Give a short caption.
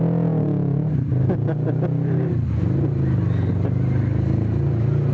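Kawasaki Ninja 250 carburetted parallel-twin engine pulling the bike away and accelerating.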